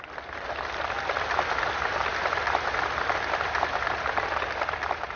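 Large crowd applauding. The clapping builds over the first second, holds steady, and dies away near the end.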